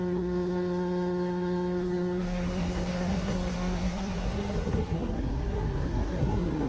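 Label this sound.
outboard motor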